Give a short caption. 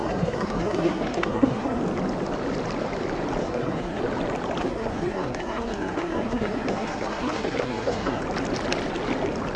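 Sea waves washing onto a shore: a continuous rush of water that swells and eases a few times.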